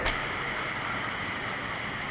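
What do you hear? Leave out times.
Steady noise of a spinning amusement ride in motion.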